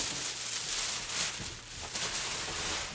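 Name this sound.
tissue paper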